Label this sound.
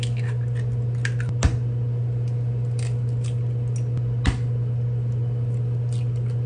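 kitchen utensils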